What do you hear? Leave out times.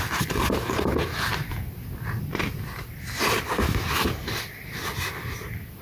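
Thin scored polypropylene sheet being bent and pinched by hand along its score lines.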